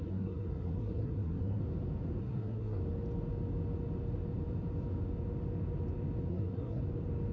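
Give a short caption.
Steady cabin noise of a jet airliner in flight: a low, even rushing of engines and airflow with a faint steady hum over it.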